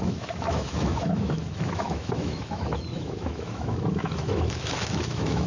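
Herd of American bison grunting as they walk through grass: low, irregular grunts.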